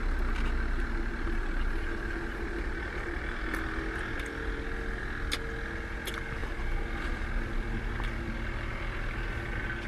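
Steady low hum of a car running, heard from inside the cabin, with a faint even hiss over it. A few small clicks of chewing come through around the middle.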